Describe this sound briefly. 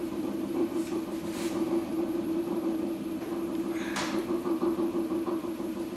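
Electric potter's wheel motor running at a steady speed with a constant low hum, a few brief clicks and scrapes over it.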